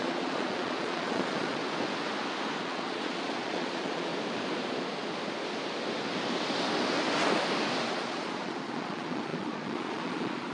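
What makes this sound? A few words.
ocean waves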